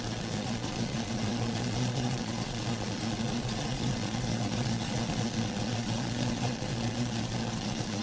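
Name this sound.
car engine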